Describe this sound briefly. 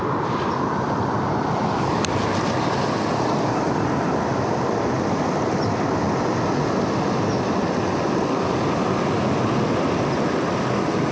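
Steady rush of stream water flowing over rocks, continuous and even at a fairly loud level.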